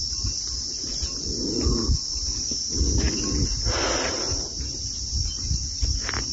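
A steady, high-pitched insect drone, with footsteps and hooves scuffing on stony ground and a short animal call about two seconds in.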